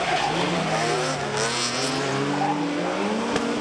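Several rallycross cars running in a pack, their engines revving so that the notes overlap, rising and dropping as they accelerate and shift gear. A few sharp pops come near the end.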